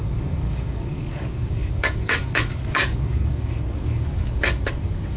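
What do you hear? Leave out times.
Belgian Malinois eating dry kibble from a plate.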